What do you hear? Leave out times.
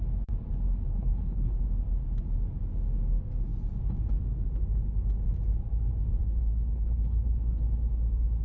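Car driving along a mountain road: steady low rumble of engine and road noise, with a faint steady hum above it.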